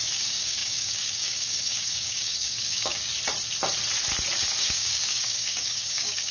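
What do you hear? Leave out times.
Chopped garlic sizzling in hot cooking oil in a stainless steel pan.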